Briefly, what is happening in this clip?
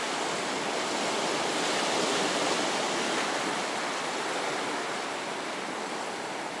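Sea surf washing steadily on the shore, a continuous rushing noise that swells and eases slowly.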